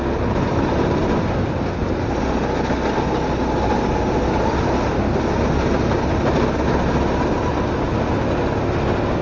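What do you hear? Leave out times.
Drift kart running at speed, heard from its onboard camera: a steady loud rumble of the drive and wheels with a faint whine that wavers slightly in pitch as the kart speeds up and slows.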